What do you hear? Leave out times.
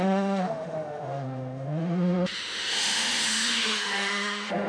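Rally cars on a gravel stage, their turbocharged engines revving hard, with the pitch rising and dropping through gear changes and lifts as each car passes at speed.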